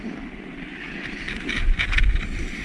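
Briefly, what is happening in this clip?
Snowboard sliding down packed snow, the board's edges scraping and hissing in swells as it turns, with wind rushing over the microphone.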